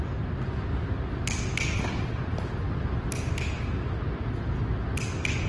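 Steady low room rumble, with three pairs of short sharp taps about two seconds apart.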